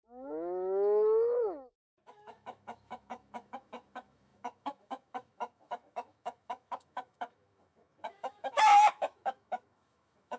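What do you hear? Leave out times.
Hornbills calling.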